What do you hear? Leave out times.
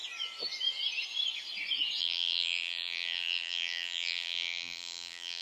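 Many small birds chirping and twittering in a dense, continuous chorus that swells and fades.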